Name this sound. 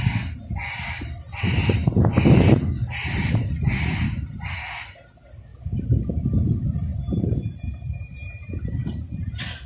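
wind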